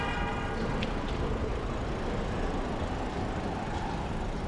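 Wind rushing over the microphone of a moving bicycle, with tyre and street-traffic noise, on a city bike lane. A short, high, evenly pitched tone sounds for the first second or so, followed by a single click.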